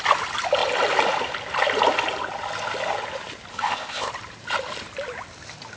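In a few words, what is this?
water splashing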